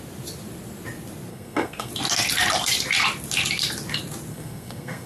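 Used cooking oil poured from a stainless steel pot into a plastic bucket. After a quiet start there is a brief knock about one and a half seconds in, then the oil stream splashes into the bucket unevenly for about two seconds before it goes quieter.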